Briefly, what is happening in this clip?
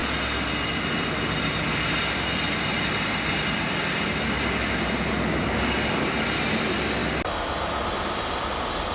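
An HST diesel power car draws its train slowly round a curve into the station, wheels clicking over rail joints under a low engine hum.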